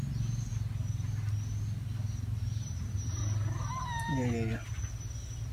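A steady low rumble throughout, with a short voice sound falling in pitch about four seconds in.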